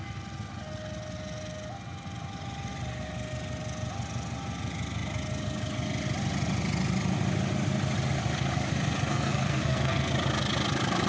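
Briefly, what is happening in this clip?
KAI diesel-electric locomotive working hard under heavy load as it pulls a passenger train away up a rising grade, its engine growing louder as it approaches and passes.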